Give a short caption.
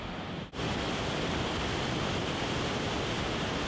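Dam spillway in flood: heavy rain runoff pouring over the crest and churning down the spillway chute in a loud, steady rush.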